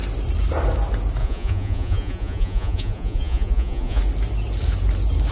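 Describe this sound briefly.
Insects chirping, likely crickets.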